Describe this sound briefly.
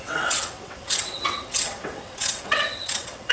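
Hand socket ratchet clicking in irregular short runs as it turns a bolt on a rear-tine tiller's tine shaft.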